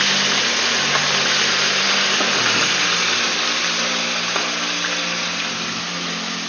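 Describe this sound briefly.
Diced chicken, onion and mushrooms frying in oil in a pan, a steady sizzle that slowly eases.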